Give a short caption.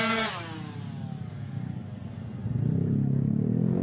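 Drag-race motorcycle engines revving at a start line.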